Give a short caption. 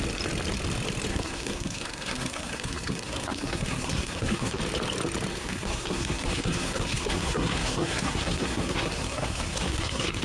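Mountain bike riding down a rough dirt-and-stone singletrack: tyres rolling and crunching over the ground while the bike rattles and clatters over bumps in many irregular knocks, with a steady rumble of wind on the camera microphone.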